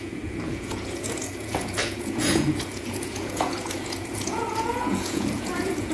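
Hot oil sizzling and crackling as besan-battered potato slices are dropped into it by hand, building up about half a second in, with a sharp burst of spitting near the middle.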